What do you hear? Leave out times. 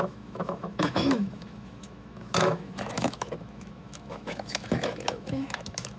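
Clear plastic blister packaging and a cardboard insert being handled and pulled apart.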